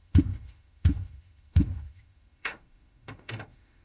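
A catfish clonk (kvok) being struck into the water in a series of about six short, sharp strokes, roughly one every two-thirds of a second, the last ones weaker. It is being knocked to draw fish up off the bottom.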